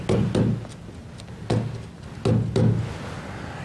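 Stylus tapping and knocking on the glass of an interactive touchscreen display during handwriting: about five sharp, separate clicks spread over a few seconds.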